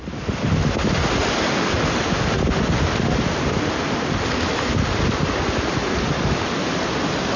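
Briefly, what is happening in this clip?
Sea surf washing and breaking over rocks, a steady rushing noise.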